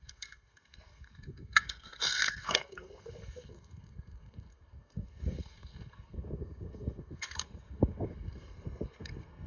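Wind buffeting a handheld microphone beside a swimming pool, an uneven low rumble, with light water sloshing. A short burst of hiss comes about two seconds in, and a briefer one near the end.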